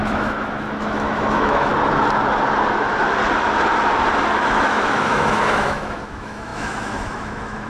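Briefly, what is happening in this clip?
Road traffic: cars passing on an adjacent road.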